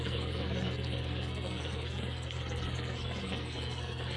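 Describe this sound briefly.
Vinyl LP surface noise in the quiet groove between tracks: a steady hiss and low hum, with a couple of crackle clicks.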